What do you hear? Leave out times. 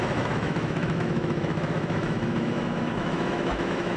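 Chinese-built ship's engine running loudly and steadily in its engine room.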